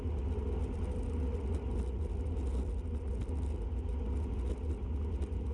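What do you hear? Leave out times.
Wind buffeting the microphone of a bicycle-mounted camera on a long, fast downhill coast: a loud, constant low rumble.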